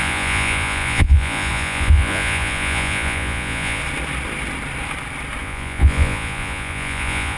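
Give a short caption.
Dirt bike riding a rough desert trail, heard from a helmet-mounted camera: engine and wind rush with a few low thumps as the bike hits bumps, slowly getting quieter.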